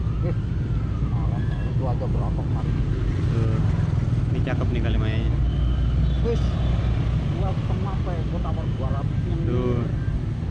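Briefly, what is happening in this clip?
Steady low rumble of street traffic.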